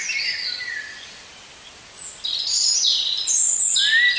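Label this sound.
bird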